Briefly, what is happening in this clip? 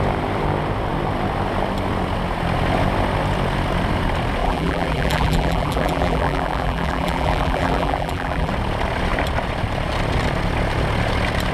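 Briggs & Stratton Vanguard engine and pusher propeller of an ultralight trike, running at low throttle while it rolls over a grass strip, with a few knocks and rattles.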